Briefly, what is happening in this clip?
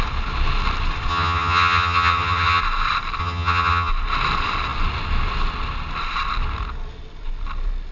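Mountain bike rolling fast over a dirt trail: steady tyre noise with scattered rattles of the bike, and wind buffeting the helmet camera's microphone.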